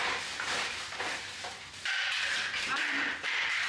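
Plastic parts of a boxed adjustable potty ladder knocking and clattering as it is unpacked, then loud rustling of its packaging starting about two seconds in, with a short break partway through.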